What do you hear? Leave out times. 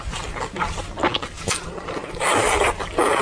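Close-miked eating sounds of wide flat noodles (mianpi) being slurped into the mouth and chewed: a string of short wet slurps.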